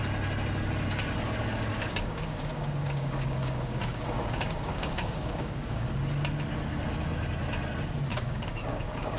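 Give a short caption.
1987 GMC 1500 pickup's engine heard from inside the cab while driving, its pitch rising and falling several times as it speeds up and eases off.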